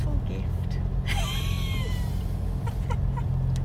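Steady low rumble of a Renault car driving, heard from inside the cabin, with a brief voice sound that rises and falls in pitch about one and a half seconds in.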